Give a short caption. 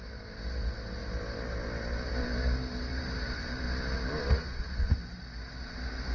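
Dirt bike engine running under load on a trail, its pitch rising and falling as the rider works the throttle.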